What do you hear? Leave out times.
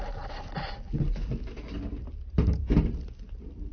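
Handling noise: scattered light knocks and rustles.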